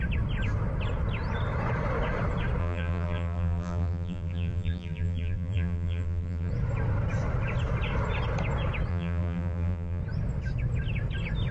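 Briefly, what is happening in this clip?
Birds chirping rapidly.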